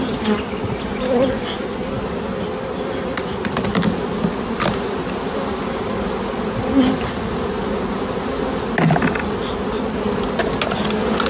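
Honeybees buzzing steadily around an opened hive, a droning hum. A few light clicks of hive equipment partway through and one sharper knock about eight and a half seconds in.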